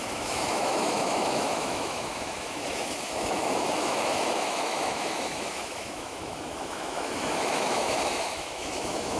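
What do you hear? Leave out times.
Small sea waves breaking and washing up a sandy beach.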